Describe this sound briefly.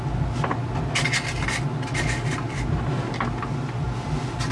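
Hands handling small plastic toy figures and a little cloth backpack on a tabletop: rustling, rubbing and light clicks that come in two spells, over a steady low hum.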